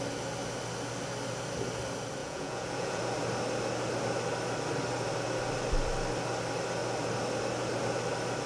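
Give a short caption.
ShopSabre PRO 408 CNC router powered up and jogging its gantry: a steady machine hum and hiss with several held motor whines.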